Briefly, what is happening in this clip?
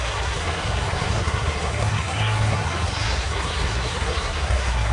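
Steady rushing ambient noise with a heavy low rumble, broken by a few brief faint high chirps.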